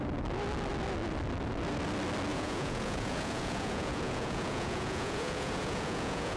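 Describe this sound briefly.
Small drone's electric motors and propellers heard from the onboard camera, a continuous buzz whose pitch wavers up and down with the throttle, mixed with heavy wind rushing over the microphone.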